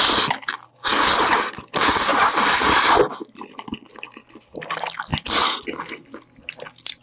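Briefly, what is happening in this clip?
Close-miked eating of black bean sauce noodles (jjajangmyeon).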